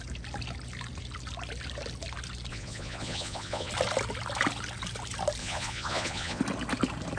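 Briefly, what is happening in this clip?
Water pouring and trickling, splashing steadily for most of the time.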